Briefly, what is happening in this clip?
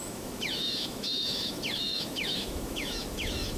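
A bird calling repeatedly in short, quick falling notes, bunched in groups, over a steady outdoor background hiss.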